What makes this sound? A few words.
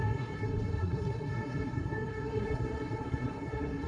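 motorcycle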